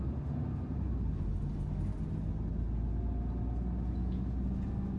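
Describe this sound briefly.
Hino Blue Ribbon KC-HU2PMCE city bus diesel engine running under way, heard from inside the bus.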